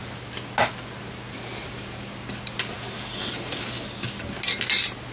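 Hands handling a circuit board, a desoldering-braid spool and a soldering iron on a workbench: a single sharp click about half a second in, a few faint ticks, then a short burst of crisp clattering and rattling near the end. A faint steady low hum lies underneath.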